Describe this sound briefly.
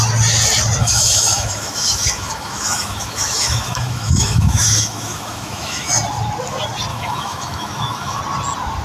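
Dull, irregular thuds and bumps of a handheld phone being carried while walking across a grass lawn, with three sharp clicks.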